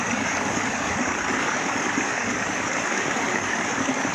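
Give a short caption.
Shallow stream running steadily over a low rock ledge, a continuous rush and splash of water.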